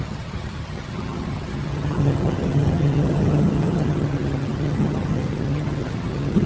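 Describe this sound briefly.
Steady rain falling.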